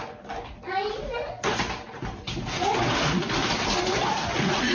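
A large, fully packed shopping bag being heaved up, its contents rustling and knocking, with one sharp knock about a second in. A voice comes in over the second half.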